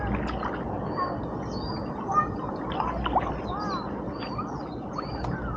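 Many small birds chirping, their short calls overlapping, over a steady wash of water noise. A couple of sharp drips or splashes stand out near the middle.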